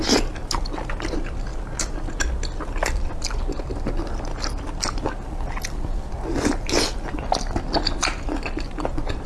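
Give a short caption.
Someone biting into and chewing a soft cocoa-dusted chocolate mochi with mango filling, close to the microphone, with many short, irregular mouth clicks and smacks.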